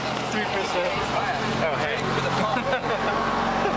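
Several people chatting and calling out over a steady low hum, like a motor idling.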